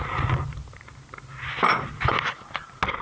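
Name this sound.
chain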